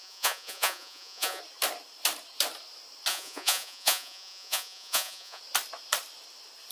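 Sharp taps and clicks of bamboo strips being knocked into place in a woven bamboo mat with a machete, about a dozen irregular taps, roughly two a second, stopping about a second before the end.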